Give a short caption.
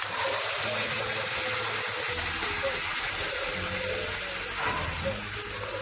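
Fish sizzling in hot curry oil in a pot.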